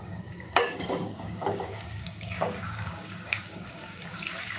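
Mustard seeds and chana dal frying in hot oil in a small tempering pan: a faint sizzle that grows towards the end, with scattered sharp pops as the mustard seeds start to splutter, the loudest a little under a second in.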